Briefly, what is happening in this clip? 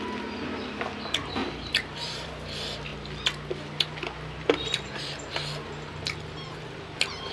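Hand-eating and chewing sounds: scattered wet mouth clicks and smacks and fingers working rice on a banana leaf, over a steady low hum.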